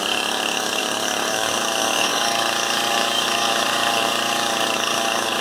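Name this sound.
chainsaw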